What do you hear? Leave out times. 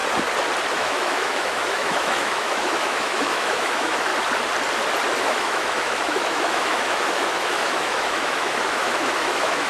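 A small, rocky freestone stream running steadily over stones, an even rushing of water.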